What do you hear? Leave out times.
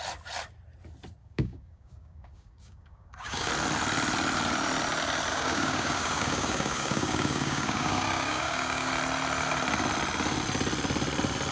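Reciprocating saw (sawzall) cutting through dead fallen tree branches.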